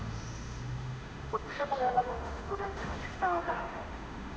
Pasteurova, Ústí nad Labem-město, Česko - Změnu klimatu popíráš i ty! / You, Too, Are in Denial of Climate Change!
Severozápad, Česká republika